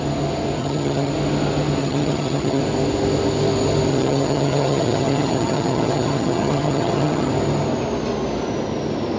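Steady machine hum with a constant low drone and a thin high whine, the whine dropping in pitch and settling a little lower about seven seconds in.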